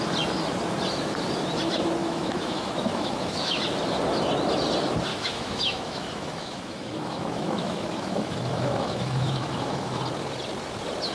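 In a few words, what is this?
bird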